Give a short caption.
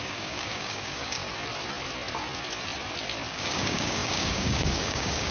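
Steady rain falling on a wet farmyard, an even hiss with scattered ticks of drops.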